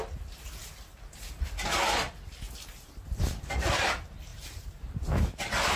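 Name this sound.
shovel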